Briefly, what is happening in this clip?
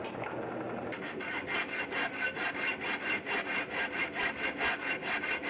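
Belt grinder grinding a steel sword blade: a steady, loud rasp with a thin whine.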